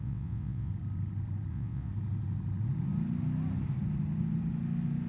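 Off-road competition buggy's engine running at low, steady revs, then revving up about two and a half seconds in and holding the higher revs as it pulls away.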